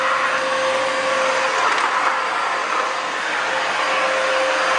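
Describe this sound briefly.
BISSELL PowerEdge Pet corded stick vacuum running steadily while it is pushed across a tile floor. Its motor whine holds one constant tone over the rush of air.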